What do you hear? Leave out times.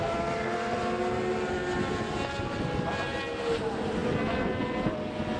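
Several 600cc supersport racing motorcycles running hard around the circuit, their engine notes overlapping and gliding down and up in pitch as they brake, shift and accelerate.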